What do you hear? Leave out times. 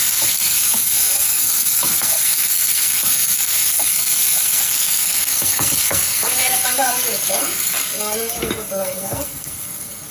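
Potato strips and peppers sizzling as they fry in a saucepan, with a wooden spoon stirring and knocking against the pan now and then.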